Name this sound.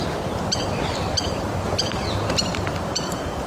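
bird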